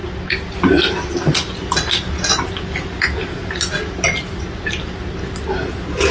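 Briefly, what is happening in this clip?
Light, scattered clicks and clatter of tableware during a meal, irregular and sparse.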